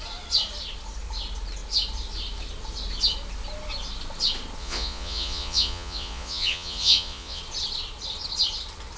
Luttons, UK - helicopter fly past ...
helicopter fly past ... lavalier mics clipped to door uprights ...